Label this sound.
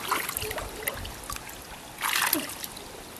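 water splashing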